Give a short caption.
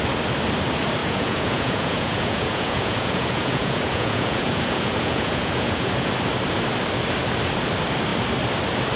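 Small waterfall cascading over rock ledges: a steady rush of falling and splashing water.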